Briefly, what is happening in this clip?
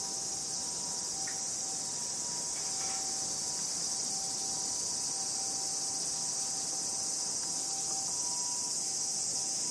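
Steady high-pitched chorus of insects, with two fainter steady lower tones and a few faint clicks.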